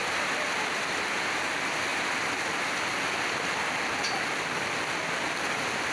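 Heavy downpour: a steady, dense hiss of rain falling on paving, with water pouring down from a roof.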